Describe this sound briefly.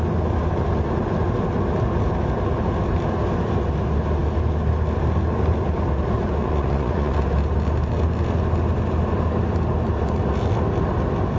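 Car driving along a sealed road: a steady low rumble of road and engine noise, heard from inside the car.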